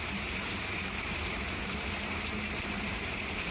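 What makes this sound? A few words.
rain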